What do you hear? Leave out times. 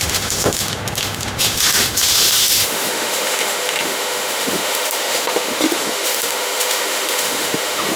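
Hands unpacking and handling packaged items on a desk: plastic packaging crinkling and boxes and bottles clicking and knocking as they are picked up and set down.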